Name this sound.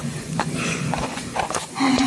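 clicks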